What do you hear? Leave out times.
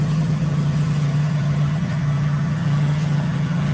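Kawasaki engine of a DR brush cutter running steadily at an even speed.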